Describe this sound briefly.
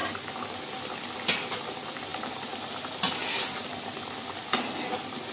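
Two folded squares of flour dough deep-frying in hot oil in a deep pan, a steady sizzle and bubbling.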